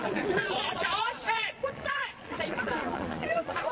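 People talking over a crowd's chatter.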